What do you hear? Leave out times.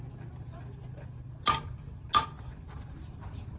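Hand hammer striking a red-hot steel bar on a steel anvil, about two dozen ringing strikes in irregular pairs and threes with pauses between.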